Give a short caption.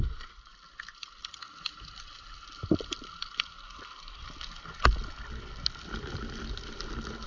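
Underwater sound picked up through a GoPro's waterproof housing on a spearfishing dive.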